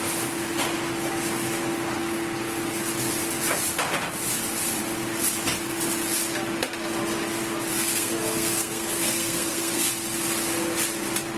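Bakery work noise: a steady machine hum holding one tone, with scattered light knocks and clatter, one sharp knock about six and a half seconds in.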